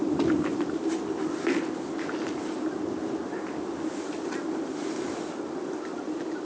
Hattem, The Netherlands - Railwaybridge Zwolle
field recording from the new railway bridge
14 April 2013